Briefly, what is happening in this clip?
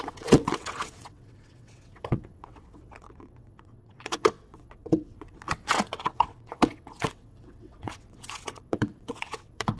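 Hockey card packs being torn open and handled: an irregular run of short crinkles, rips and clicks from the wrappers and the cards, with a few denser flurries.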